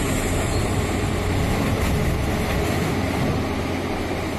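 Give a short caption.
Rotary piling rig's diesel engine and hydraulic drive running steadily as the kelly bar turns in the bore.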